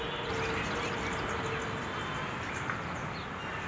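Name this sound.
birds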